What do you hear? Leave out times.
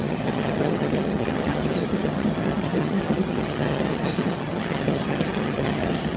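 A long rake of covered car-carrier freight wagons rolling past close by at speed: a steady, loud rumble of wheels on the rails with a rapid run of clicks as the wheels cross rail joints.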